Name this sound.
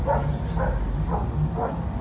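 animal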